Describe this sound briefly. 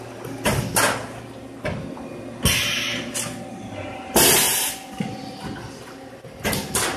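Single-lane conveyor automatic food-container sealing machine running.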